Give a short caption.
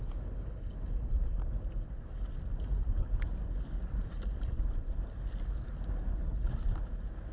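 Water sloshing and splashing against a sea kayak's hull as it is paddled, under wind buffeting the microphone.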